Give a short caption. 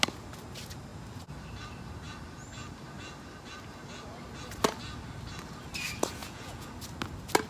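Tennis balls struck by rackets and bouncing on a hard court: sharp pops.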